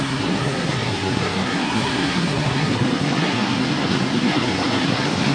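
Low, steady rumble of the Union Pacific coal train's diesel locomotives approaching while still out of sight, growing slowly louder.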